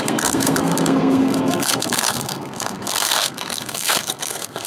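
Foil wrapper of a trading-card pack crinkling and crackling in the hands as it is torn open, in a quick irregular run of sharp crackles.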